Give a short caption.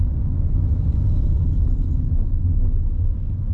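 Low, steady rumble of a car driving at city speed, heard from inside the cabin.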